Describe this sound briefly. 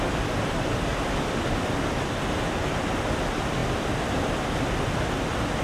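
Steady rushing of falling water from the Veliki Sumik waterfall on the Lobnica stream.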